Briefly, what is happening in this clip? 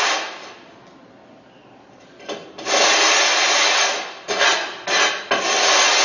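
A sharpening stone being rubbed on loose abrasive grit, used dry, to flatten its face: a loud gritty scraping in spells.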